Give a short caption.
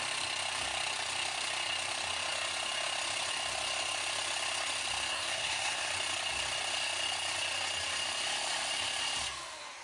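Electric drill fitted with a cutting disc running at full speed.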